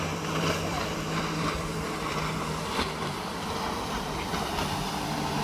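Boat engines running steadily with a low, even hum, and voices in the background.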